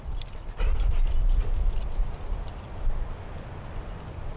Gunbarrel, Boulder, CO, USA - Night Dog Walk
Walking the dog in the park at night.
30 January 2013